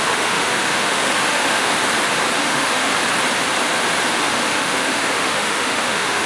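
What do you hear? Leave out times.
Heavy rain pouring onto corrugated metal roofs and trees, a dense, steady hiss with no single drops standing out.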